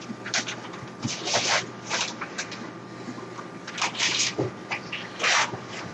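Nylon diffuser fabric of a softbox rustling and scraping in short, irregular bursts as it is handled and fitted over the front of the light.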